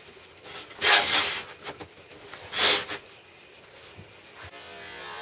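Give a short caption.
Table saw running down after being switched off.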